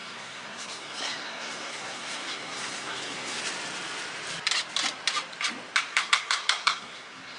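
Thin plastic carry bag crinkling as it is handled around a juice bottle: a quick run of sharp crackles from about four and a half to six and a half seconds in, over a steady background hum.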